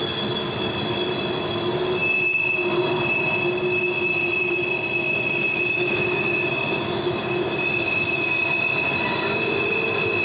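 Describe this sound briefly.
A long string of coal hopper cars rolling past on a tight curve. The wheel flanges squeal in several steady high pitches that come and go, over the continuous rumble and clatter of the wheels.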